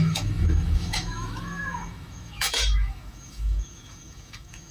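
Tarot cards handled on a table: a few light clicks, then a short sharp swish a little past the middle as a card is drawn and laid onto the spread. A faint wavering high-pitched sound comes shortly before the swish.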